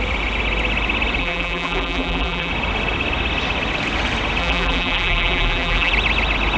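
Wheel flange squeal from a Class 172 diesel multiple unit rounding a tight curve: a steady high-pitched squeal that wavers and grows louder about two thirds of the way through, over a low rumble.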